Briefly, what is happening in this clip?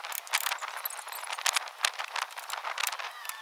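Sped-up work sounds from a fence job: a rapid, uneven scatter of sharp clicks and knocks.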